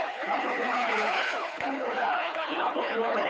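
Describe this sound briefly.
A large crowd of people shouting and talking all at once, many voices overlapping, with a few faint sharp clicks.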